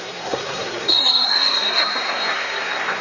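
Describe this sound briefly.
Referee's whistle.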